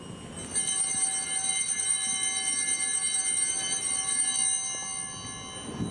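Altar bells (Sanctus bells) ringing at the elevation of the chalice after the consecration: a cluster of small bells shaken, jingling for about four seconds from just under a second in, then fading out near the end.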